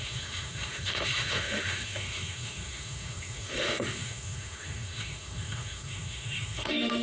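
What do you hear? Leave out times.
Birds calling now and then over a steady outdoor background.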